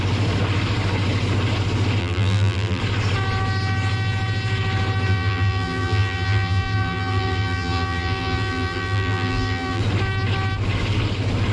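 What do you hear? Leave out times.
A train under way with the steady low drone of its ZCU-30 diesel-electric locomotive.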